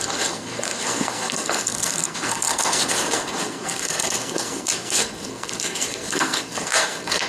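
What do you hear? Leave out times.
Scissors snipping through a sheet of printer paper in many short, irregular cuts, with the paper rustling as it is turned.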